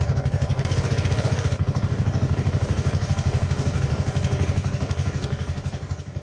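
An outrigger boat's engine running with a fast, even beat of about a dozen pulses a second. It fades near the end and cuts off.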